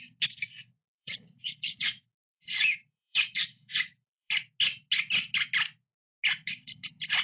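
Small rodent squeaking: quick runs of two to five shrill, high-pitched squeaks, broken by short silences.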